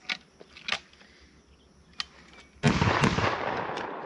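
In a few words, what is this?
shotgun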